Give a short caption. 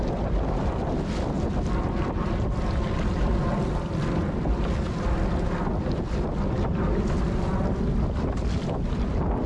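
Wind buffeting the microphone, with a steady low rumble over water rushing past a six-man outrigger canoe's hull and the irregular splashes of paddle strokes.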